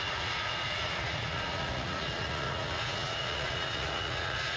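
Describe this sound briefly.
Airbus A320-200's CFM56 turbofan engines at takeoff thrust on the takeoff roll.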